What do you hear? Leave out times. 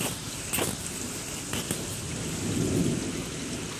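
Heavy rain falling steadily in a thunderstorm.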